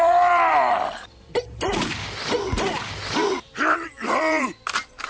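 A man's voice gives one long drawn-out cry at first, then a run of about six short cries that each rise and fall in pitch, with a few sharp clicks in between.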